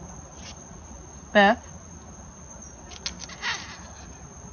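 Insects trilling steadily in one unbroken high-pitched tone.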